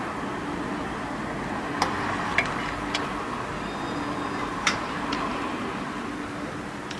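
A car on fire, heard from across a parking lot: about half a dozen sharp pops and cracks at irregular intervals over a steady rushing background with a low hum.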